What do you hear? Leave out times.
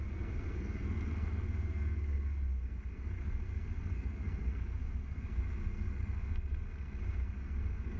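2000 Aprilia RSV Mille R's 998 cc V-twin engine running as the bike rides along, its pitch rising and falling gently, under a heavy, fluttering rumble of wind on the fairing-mounted camera's microphone.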